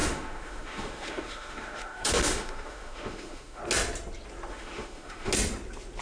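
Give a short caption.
A motorcycle's kick-starter being stamped over and over, cranking the engine with the spark plug removed. Each stroke is a sharp clunk.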